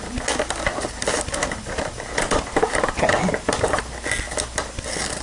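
Toy box packaging being opened and handled: irregular crinkling, rustling and small clicks of cardboard and plastic, over a steady low hum.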